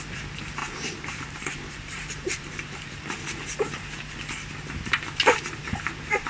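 Ten-day-old Miniature Australian Shepherd puppies nursing on their mother: faint wet sucking and smacking clicks, with a few small puppy squeaks in the second half.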